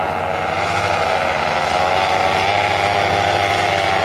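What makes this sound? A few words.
paramotor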